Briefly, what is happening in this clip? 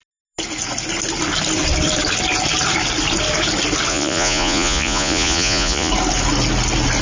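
Aquarium water running and bubbling steadily from the tank's filter and aeration.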